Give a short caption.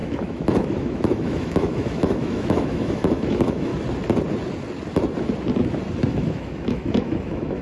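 Fireworks going off.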